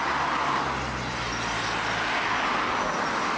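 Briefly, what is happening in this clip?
Road traffic.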